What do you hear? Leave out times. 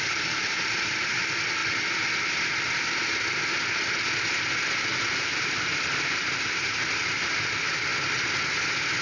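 Racing kart engine running with heavy wind and road noise, the kart slowing down.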